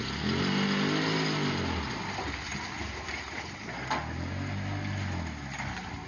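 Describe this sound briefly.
Petrol-engined three-wheeled cargo motorbike (xe ba gác) running, its engine revving up and falling back several times.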